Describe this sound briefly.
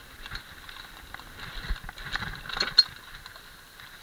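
Mountain bike riding down a dirt singletrack: tyres rolling on the dirt, with the bike rattling and knocking over bumps, a few harder knocks scattered through.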